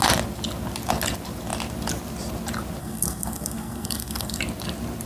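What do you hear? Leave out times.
Close-miked mukbang eating: crunchy bites and chewing of crispy fried food.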